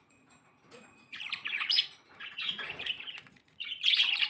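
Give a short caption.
Budgerigar chattering and chirping in quick bursts.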